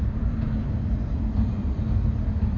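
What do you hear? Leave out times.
Double-stack intermodal well cars of a freight train rolling past: a steady rumble of steel wheels on rail with a steady low drone.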